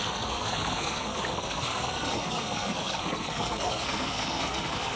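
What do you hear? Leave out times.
Water fountain running: a steady, even splashing of falling water.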